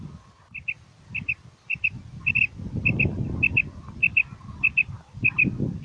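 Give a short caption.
Common quail calling.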